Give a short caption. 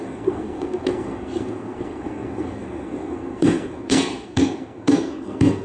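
A few light clinks on a glass pitcher.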